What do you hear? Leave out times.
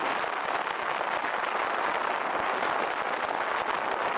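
Bicycle riding fast downhill on a rough gravel track: a steady rush of tyre and rattle noise with scattered small clicks and knocks, mixed with wind on the microphone.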